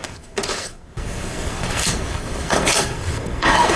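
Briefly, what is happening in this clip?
Metal cake server and aluminium baking trays clinking, with buns set down on a perforated cooling tray: a string of light metallic knocks and scrapes.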